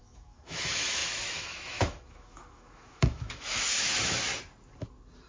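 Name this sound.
rubbing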